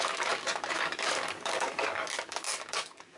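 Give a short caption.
Clear plastic toy packaging crinkling and crackling as it is handled, pulled apart and cut with scissors, in irregular stretches with short pauses.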